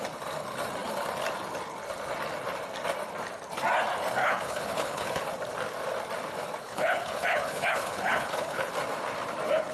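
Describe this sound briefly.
A pack of small terriers, Scottish terriers with a Sealyham and a Jack Russell, yapping in excited play.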